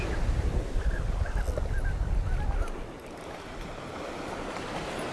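Surf washing on the shore with wind buffeting the microphone; the low wind rumble drops away about two and a half seconds in, leaving the even wash of the small waves.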